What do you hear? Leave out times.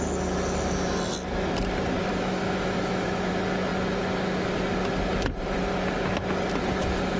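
Wood lathe running with a steady hum while a hand-held turning tool cuts a spinning wooden spindle, a continuous scraping, shaving noise.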